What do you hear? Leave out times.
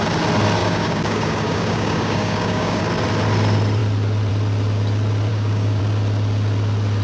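Sumitomo HA60C asphalt paver's diesel engine running steadily with a deep, even hum.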